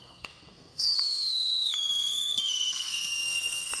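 Small ground firework on pavement. About a second in it starts a loud, shrill whistle that slides slowly down in pitch as it sprays sparks and smoke.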